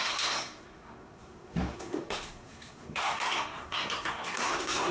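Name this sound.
ratchet wrench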